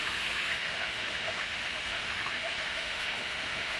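Hot oil sizzling steadily as food deep-fries, an even crackling hiss.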